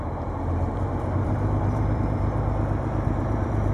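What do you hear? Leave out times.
DB class 218 diesel-hydraulic locomotive passing with a passenger train.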